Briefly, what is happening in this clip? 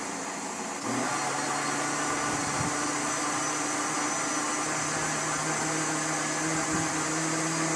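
Electric countertop blender running, mixing a thick corn cake batter with baking powder just added.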